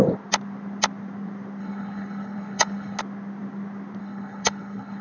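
Computer mouse clicking five times: two quick pairs, then a single click, over a faint steady hum.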